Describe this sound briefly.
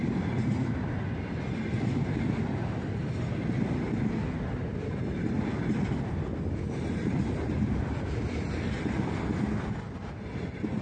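Container flatcars of a long freight train rolling past close by: a steady low rumble of wheels on the rails.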